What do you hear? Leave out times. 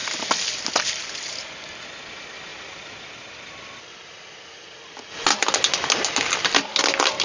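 Brittle plastic objects cracking and crunching as a car tyre rolls over and crushes them.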